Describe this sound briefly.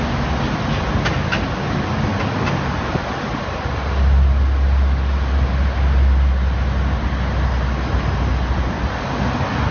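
Slow city street traffic: car, van and bus engines running and moving off.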